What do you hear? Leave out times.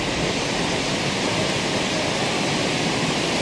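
Steady rush of running water, an even hiss with no break.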